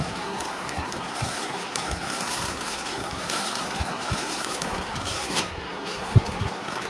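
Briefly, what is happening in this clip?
Plastic courier mailer and clear plastic garment packet rustling and crinkling as they are handled, over a steady background hiss.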